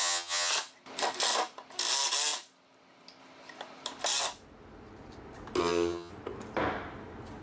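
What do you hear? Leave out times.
Woodworking assembly sounds: scattered light clicks and knocks of wooden parts and hardware being handled.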